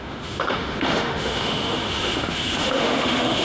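BMX bike rolling over a concrete skatepark, the tyre noise growing steadily louder as it comes closer, with a few light clicks and knocks from the bike.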